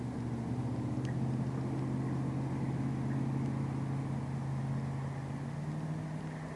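An engine running steadily: a low hum that holds its pitch, then rises slightly about five and a half seconds in.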